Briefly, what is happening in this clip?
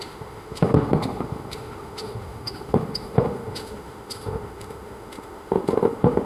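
Aerial fireworks shells bursting.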